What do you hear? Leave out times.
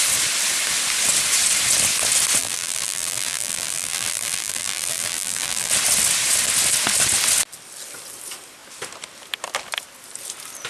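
Wood fire crackling and hissing.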